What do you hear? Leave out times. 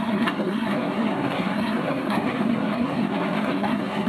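Electric potato peeling machine running steadily: a constant motor hum with potatoes rattling against the spinning abrasive drum as water sprays in to rinse off the peel.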